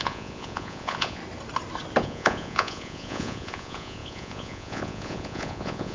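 A few light clicks and knocks from a metal electrical outlet box and conduit being handled and pressed against a wooden wall, bunched in the first three seconds, then near-quiet.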